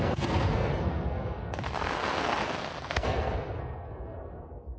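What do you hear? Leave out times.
Aerial firework shells bursting.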